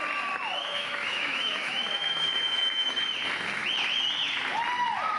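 Audience applauding and cheering at the end of a dance routine, with long, high-pitched whoops held over the clapping.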